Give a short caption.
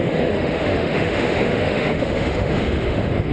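Car driving on a dirt road, heard from a camera mounted on the car's side.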